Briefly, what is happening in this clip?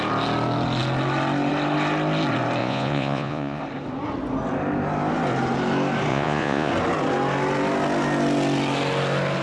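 Mercedes-AMG GT4's 4.0-litre twin-turbo V8 accelerating hard on track, its pitch climbing steadily and dropping sharply at each upshift, a few times.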